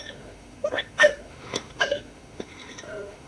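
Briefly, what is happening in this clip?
A person gulping a drink from a glass.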